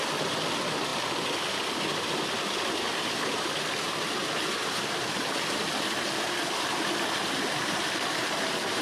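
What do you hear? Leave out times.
Steady rush and babble of water running over rocks in a small stream.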